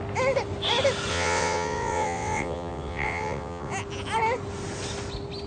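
An infant crying faintly in short cries, with one longer cry about two seconds in, over a steady hum.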